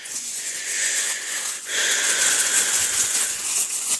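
Thin plastic carry bags rustling and crinkling as they are handled by hand, a continuous rustle that builds over the first second.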